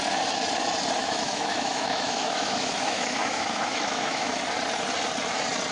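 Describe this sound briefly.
Brass pressure blowlamp burning steadily, a continuous rushing flame noise that holds an even level, as it heats heat-shrink tubing on a cable termination.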